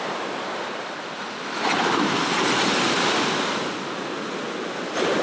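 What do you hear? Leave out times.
Ocean surf.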